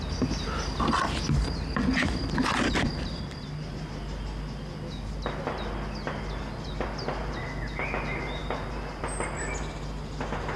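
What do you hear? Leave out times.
Distant small-calibre rifle shots from a shooting range: a handful of sharp cracks.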